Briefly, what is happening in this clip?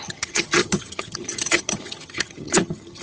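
Thick green slime squeezed and kneaded by hand in a glass bowl: a fast, irregular run of sharp, sticky clicks and pops as air is pressed out of it.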